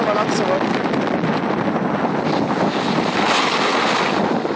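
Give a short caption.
Audi 80 Avant quattro driving on a snow-covered road while towing a snowboarder on a rope: engine and tyres on snow under heavy wind rushing over the microphone held outside the car.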